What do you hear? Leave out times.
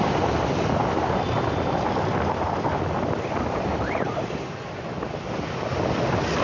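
Dense motorbike traffic heard from a moving motorbike: a steady mix of small scooter engines and road noise. Short high-pitched tones cut through a few times.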